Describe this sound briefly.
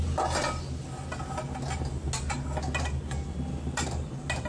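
Ash gourd and potato ghonto sizzling in a metal kadai while a wooden spatula stirs it.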